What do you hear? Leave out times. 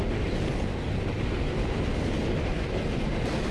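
Steady wind rushing over the microphone on a motorcycle at about 120 km/h. Under it is the low road and engine noise of a 2018 Aprilia RSV4 RR's V4 running on its stock exhaust, which makes it quiet.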